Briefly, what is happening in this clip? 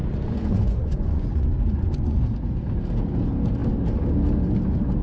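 Mercedes C63 AMG Edition 507's 6.2-litre V8 engine under hard driving, its pitch repeatedly climbing under acceleration and dropping back, over steady road and tyre noise.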